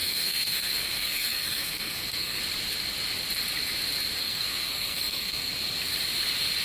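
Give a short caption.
Whitewater rushing and splashing around a kayak running river rapids, heard from the boat's bow.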